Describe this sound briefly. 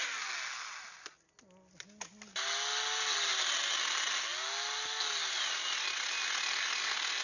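Angle grinder converted into an electric chainsaw with a bolt-on bar and chain, its motor running while the chain cuts through a tree branch. The motor's pitch repeatedly sags and recovers as the chain bites into the wood, and the sound breaks off briefly a few times.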